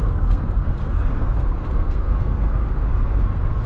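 Car on the move heard from inside the cabin: a steady low rumble of engine and road noise.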